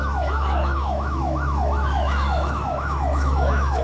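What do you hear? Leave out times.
Emergency sirens.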